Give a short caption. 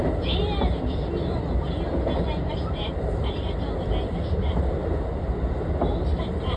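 Running noise inside a JR West 223 series 2000-subseries trailer car: a steady rumble of wheels and bogies on the rail with scattered clicks, heard from the passenger cabin.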